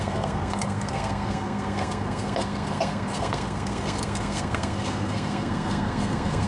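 A few faint, scattered metal-and-glass ticks as a camping gas lantern head is threaded onto a stove's gas valve, over a steady low hum.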